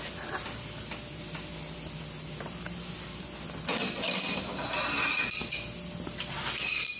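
Long metal bolts clinking and ringing against one another and their metal rack as they are picked up, in several bursts starting about three and a half seconds in.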